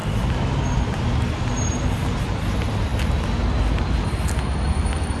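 Steady low outdoor rumble, with a few faint, short, high-pitched tones and small ticks now and then.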